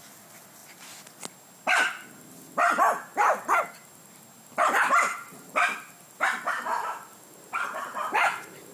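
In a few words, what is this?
dog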